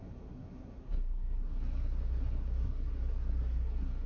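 A 12-inch subwoofer in a slot-ported box, tuned to 34 Hz, playing a 30 Hz test tone inside a vehicle cabin at about 130 dB: a steady, very deep hum that starts with a click about a second in and fades near the end.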